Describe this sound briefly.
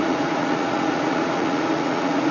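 Steady whirring hum of a running desktop computer's fans.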